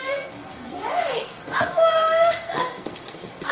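Young dogs whining and yipping in play: about four drawn-out calls that bend up and down in pitch, the loudest held one about one and a half seconds in.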